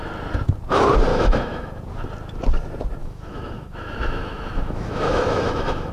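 A person breathing heavily close to the microphone: one hard breath about half a second in and a longer one about four and a half seconds in, over low rumble.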